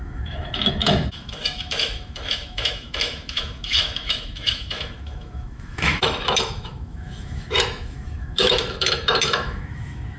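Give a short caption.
Hand wrench working the mounting bolt of an LED light pod on a metal bracket.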